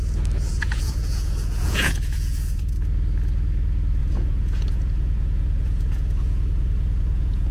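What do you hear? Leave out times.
Steady low engine rumble of an idling truck.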